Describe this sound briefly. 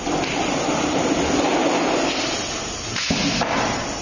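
Loud, continuous din of construction work echoing through a large, bare concrete floor under fit-out.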